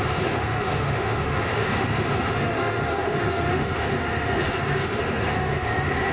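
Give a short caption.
KiHa 11 diesel railcar with its Cummins engine running, heard from on board: a steady, even engine drone with a faint low pulsing over the rail running noise.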